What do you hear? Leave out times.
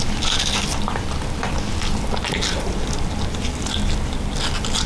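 Papillon dog biting into and chewing a slice of watermelon: a continuous run of short, irregular bites and chews.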